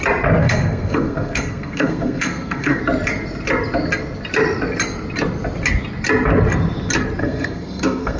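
Hydraulic bottle jack being hand-pumped to press a steel plate flat: steady, rapid mechanical clicking, about three clicks a second, with a couple of heavier knocks.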